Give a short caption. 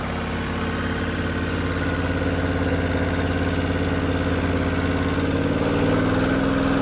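Kohler CV20S V-twin mower engine running, just brought back to life. Its speed holds steady for a while.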